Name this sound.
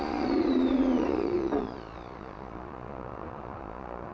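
power drill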